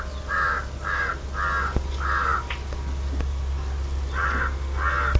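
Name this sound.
crow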